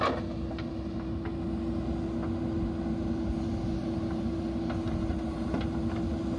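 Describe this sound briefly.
JCB 3DX backhoe loader's diesel engine running steadily under hydraulic load.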